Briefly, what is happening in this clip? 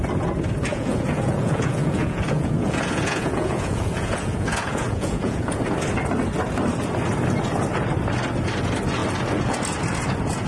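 Narrow-gauge freight train of open wagons and a brake van rolling slowly past, wheels clattering and clicking over the rail joints and pointwork in a steady run of knocks.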